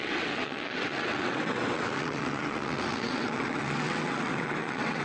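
A steady engine roar with a low hum, unchanging throughout.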